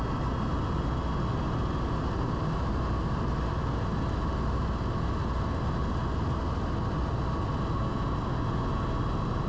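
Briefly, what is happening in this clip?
Tour helicopter in flight, heard from inside the cabin: a steady, loud drone of engine and rotor with a constant whine over it, unchanging throughout.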